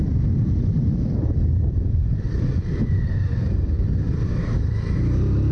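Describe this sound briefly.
Motorcycle being ridden, its engine running under heavy wind rumble on the action camera's microphone.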